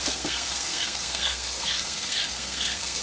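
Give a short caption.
Steady rain falling.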